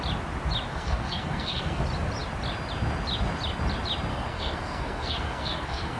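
A small songbird chirping over and over: short falling notes, several a second, over a steady low rumble.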